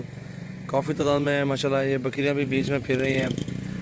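A man's voice talking over a steady low engine hum; the talking pauses briefly about a second in.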